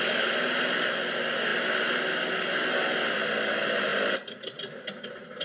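Simulated radial aircraft engine sound from a model Corsair's onboard sound card, played through speakers in the wing, running loud and steady, then cutting off suddenly about four seconds in. A few scattered pops follow.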